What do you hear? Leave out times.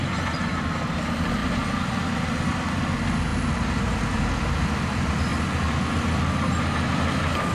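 Heavy earthmoving machine's engine running steadily, with its reversing alarm beeping at an even pace in several stretches.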